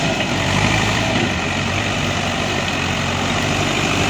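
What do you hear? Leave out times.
Manitou TLB 740S backhoe loader's diesel engine running while the machine works.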